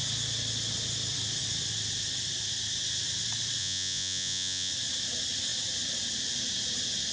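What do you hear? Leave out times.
Steady chorus of insects, a high even drone.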